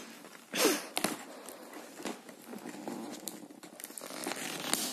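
Fingers picking and peeling tape off a cardboard toy box: irregular scratching and crackling, with one louder ripping rasp about a second in.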